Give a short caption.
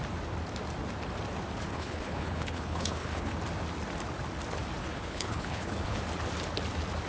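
Water splashing and churning from a swimmer's freestyle arm strokes and fin kicks, with scattered sharp splash ticks over a steady low rumble.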